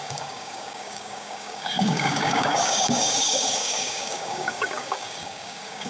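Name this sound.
scuba breathing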